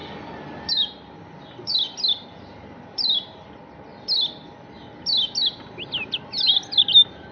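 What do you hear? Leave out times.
Kecial kuning.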